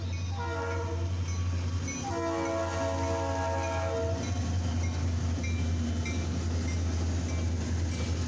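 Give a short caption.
Diesel freight locomotive horn sounding five blasts for a grade crossing, the last four in the long-long-short-long crossing pattern. Under the horn.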